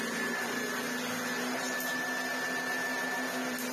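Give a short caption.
Hoover Junior U1104 flat-belt upright vacuum cleaner running steadily, its motor giving a constant hum and a high whine. The machine is working well after its repair.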